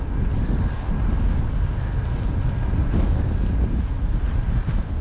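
Wind buffeting the microphone of a bicycle-mounted camera while riding along a road: a steady, loud, low rumbling rush with no distinct events.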